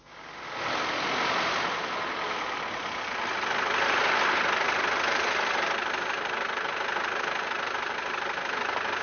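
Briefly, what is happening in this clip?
A taxi's engine running amid street noise.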